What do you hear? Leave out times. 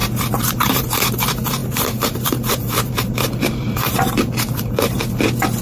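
Lump charcoal being bitten and chewed: a fast run of crisp cracking crunches.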